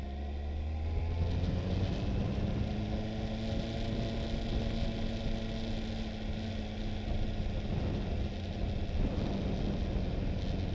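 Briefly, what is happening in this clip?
Kawasaki ZX-14's inline-four engine heard from on board while riding.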